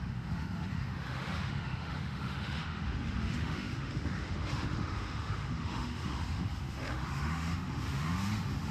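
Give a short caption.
Motocross dirt bike engines revving up and down as the bikes race round the track, their pitch rising and falling over and over.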